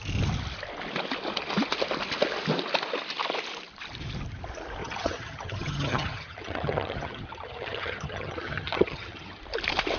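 Salmon splashing and thrashing in shallow creek water on the end of a fly line: irregular splashes and sloshing throughout.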